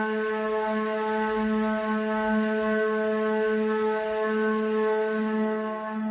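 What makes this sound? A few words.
musical drone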